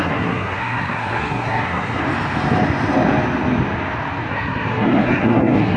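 Turbofan engines of a rear-engined regional jet passing overhead: a steady, broad jet rumble that swells again about five seconds in.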